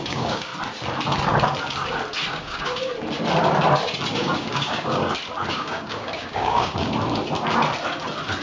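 English bulldog puppies playing, with dog noises over a constant patter of claws clicking and skittering on a laminate wood floor.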